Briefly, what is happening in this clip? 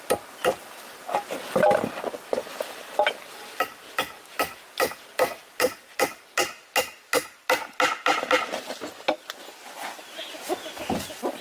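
Chickens clucking around a farm yard.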